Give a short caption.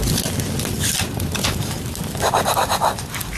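A paper sticker being handled with metal tweezers and laid onto a journal page.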